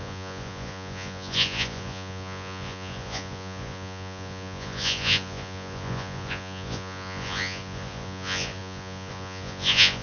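Trading cards handled by hand: about five short, soft swishes as cards slide off the stack and are laid down, with a few faint ticks between.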